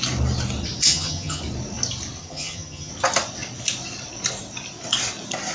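Someone eating rice and dal by hand from a steel plate: chewing, with scattered sharp clicks and scrapes as fingers work the food against the plate, the sharpest about a second in.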